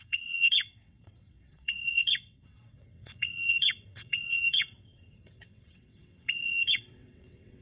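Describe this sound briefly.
Ashy tailorbird calling over and over.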